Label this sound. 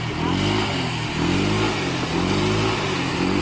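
scooter engine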